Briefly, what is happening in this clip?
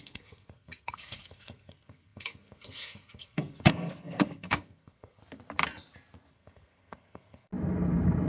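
Steel kitchen vessels clinking and knocking as they are handled.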